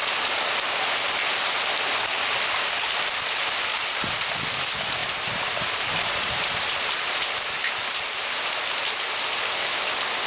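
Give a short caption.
Steady heavy rain mixed with small hail falling.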